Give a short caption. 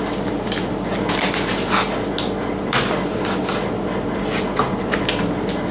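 Masking tape being pressed and smoothed around a Kydex cheek rest on a rifle stock: soft rubbing and handling with several sharp crackles and taps, over a faint steady hum.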